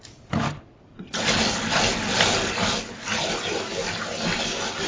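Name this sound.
kitchen knife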